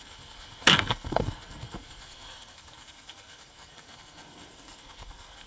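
Bow wave of a Farr 36 racing sailboat splashing up over the bow onto the foredeck crew's legs: a sudden loud burst of spray about a second in and a second splash just after, over a steady rush of wind and water.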